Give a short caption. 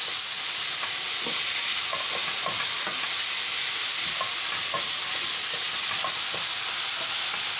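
Ground beef with diced onion and carrot sizzling in a frying pan as it browns, a steady hiss, while a wooden spatula stirs it with irregular scrapes and taps against the pan.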